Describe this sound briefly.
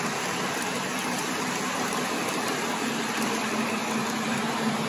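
Lionel O-gauge passenger cars rolling fast over three-rail track, a steady rumble with a hum that grows louder.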